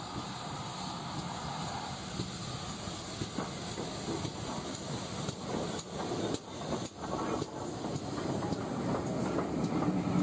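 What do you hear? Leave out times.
A steam-hauled passenger train approaches and passes close by, growing louder throughout.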